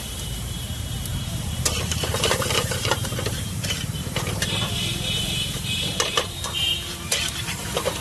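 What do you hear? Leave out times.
Metal spatula scraping and clattering against a frying pan as onions, green chillies and spices are stirred.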